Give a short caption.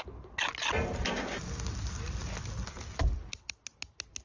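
A quick string of close food-prep sounds on a wooden cutting board: scraping, rubbing, crackling and knocks.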